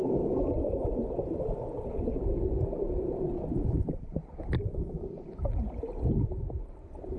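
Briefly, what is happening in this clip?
Humpback whales calling underwater: a drawn-out low call that runs almost unbroken, with shorter rising and falling tones above it, over a low rumbling water noise.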